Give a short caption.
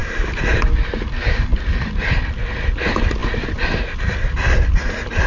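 A mountain biker breathing hard while riding at race effort, over the steady low rumble of wind and tyres and the irregular knocks and rattle of the bike on rough trail.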